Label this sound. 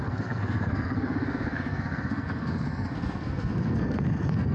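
vehicle engine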